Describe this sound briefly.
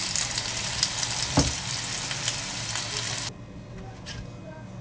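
Broccoli patties shallow-frying in vegetable oil in a pan.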